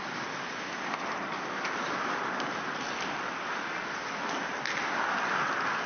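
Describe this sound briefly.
Ice hockey game play in an indoor rink: a steady rushing noise with a few sharp clicks scattered through it.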